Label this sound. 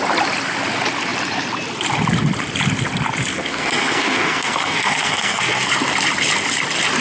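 waves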